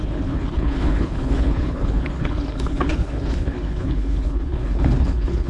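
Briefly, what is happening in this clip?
Mountain bike ridden along dirt singletrack: a continuous rumble of tyres on the trail and wind on the camera microphone, with scattered clicks and rattles from the bike.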